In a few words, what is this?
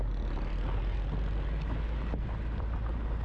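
SUV engine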